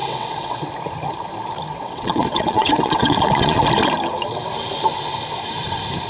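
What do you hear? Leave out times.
Scuba diver breathing through a regulator underwater.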